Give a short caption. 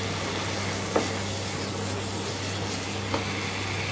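Thick grated-carrot halwa sizzling in ghee in a nonstick pan while a wooden spatula stirs and scrapes it, as a steady hiss over a low steady hum.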